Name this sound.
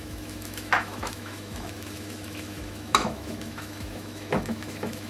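frying pan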